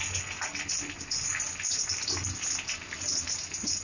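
Spice-stuffed okra pods sizzling in a little hot oil in a metal kadai, a steady high hiss with small crackles, and light clicks as more pods are laid into the pan.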